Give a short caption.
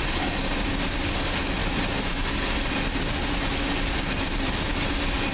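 Empty ore cars of a freight train rolling steadily past close by: the continuous rumble of steel wheels on the rails.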